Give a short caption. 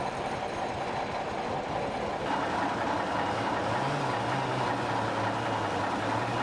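Truck-mounted crane's diesel engine running steadily while the crane works.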